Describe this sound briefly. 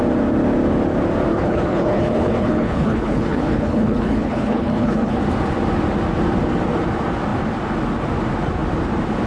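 Cabin noise of a 2001 BMW 740i (E38) at highway speed.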